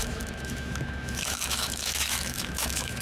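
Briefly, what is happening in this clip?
Small plastic packet crinkled and crumpled between the fingers, in two spells of crackling.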